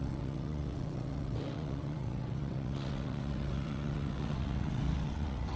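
Lincoln 305D engine-driven welding machine's diesel engine running at a steady speed, with a few brief hisses over the hum.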